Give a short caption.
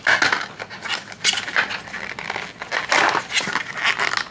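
Clear plastic blister pack being opened and handled: irregular crinkling and crackling of stiff plastic and a plastic bag.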